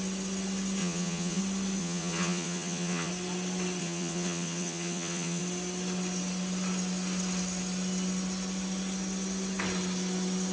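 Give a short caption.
Belt-driven corn grinder running under its electric motor, a loud steady hum with a high hiss over it. Its pitch steps down slightly a couple of times, and a few sharp knocks come now and then.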